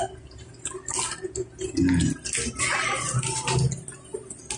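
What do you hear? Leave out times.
Spatula stirring and folding pasta through a thick creamy sauce in a pan: wet squelching and sloshing with irregular light scrapes and taps against the pan.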